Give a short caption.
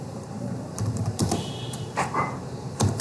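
Computer keyboard being typed on as terminal commands are entered: irregular keystroke clicks.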